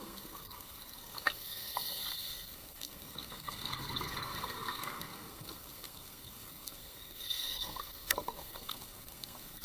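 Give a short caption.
Scuba diver breathing through a regulator underwater.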